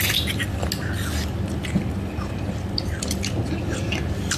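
Child eating a frozen fruit ice pop: a few scattered wet mouth clicks and smacks over a steady low hum.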